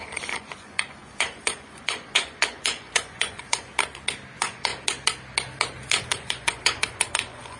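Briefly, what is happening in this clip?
Small hand pick's metal blade striking and scraping into stony gravel ground, with sharp clicks of metal on stone.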